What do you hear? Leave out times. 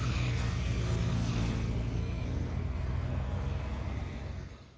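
Cars of a slow motor procession passing close by, engine and tyre noise over the street's hum.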